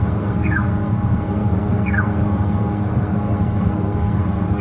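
Safari vehicle's engine idling as a low, steady rumble, while a bird gives a short falling whistle three times.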